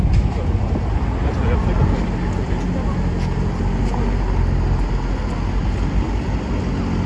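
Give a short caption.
City street ambience: a steady low rumble of traffic and engines with faint voices.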